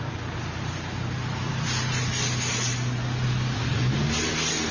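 A motor vehicle engine running steadily, with its pitch rising about four seconds in, and two stretches of hiss around two and four seconds in.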